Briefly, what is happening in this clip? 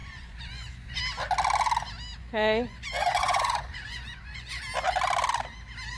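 A sandhill crane calling.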